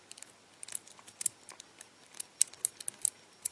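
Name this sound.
combination padlock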